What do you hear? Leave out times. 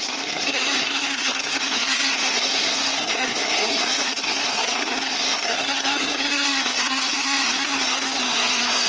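Modified pulling tractor's engine running flat out under load as it drags the weight sled.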